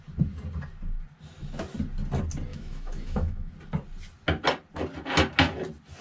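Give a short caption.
Socket ratchet wrench tightening a bolt on a stainless windvane mounting bracket.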